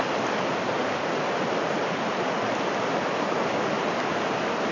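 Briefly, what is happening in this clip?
Steady rush of a rocky mountain river flowing over stones, an even, unbroken water noise.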